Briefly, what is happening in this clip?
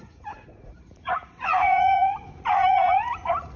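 A pack of beagles giving voice on a rabbit's trail: a string of short yelps mixed with drawn-out bawls, several hounds overlapping at times.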